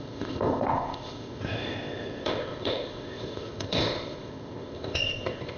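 Scattered sharp clicks and knocks of a hand tool and parts being handled while undoing the seat bolts on a Honda Gold Wing motorcycle, the loudest about four seconds in. A few faint high metallic pings come near the end.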